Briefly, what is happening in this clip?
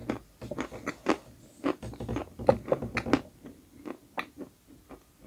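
Close-up crunching and chewing of white Malomikhailovsky edible chalk: a dense run of dry, crisp crunches as the pieces are bitten and ground between the teeth.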